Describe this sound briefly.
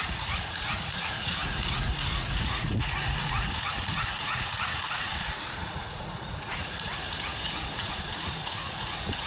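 Bubble machine running with a hissing whir and quick, repeated clicking, in two spells with a short lull between them.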